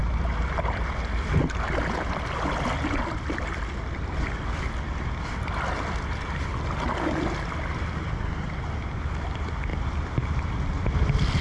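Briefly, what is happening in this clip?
Muddy rainwater rushing and gurgling into a small drain opening under a concrete curb, with rain pattering on the flowing water and wind buffeting the microphone.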